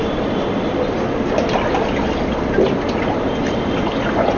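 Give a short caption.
Hands sloshing raw chicken pieces in a bucket of water to wash them, with repeated small splashes and drips. A steady hiss runs underneath.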